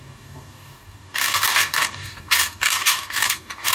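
Nd:YAG laser pulses striking black test paper, each a sharp snap. They come in two quick clusters, then one more near the end.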